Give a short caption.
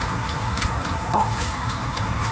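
A wooden spatula spreading ragù in a metal loaf tin.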